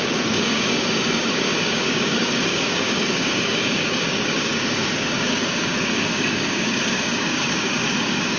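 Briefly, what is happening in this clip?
Jetboil gas canister stove burning at full flame.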